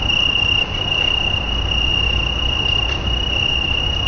Carrapatelo, Portugal - Barragem do Carrapatelo - Noite
Paisagem sonora noturna na Barragem do Crrapatelo. Portugal Mapa Sonoro do Rio Douro. Night Soundscape at Carrapatelo. Portugal. Mapa Sonoro do rio Douro.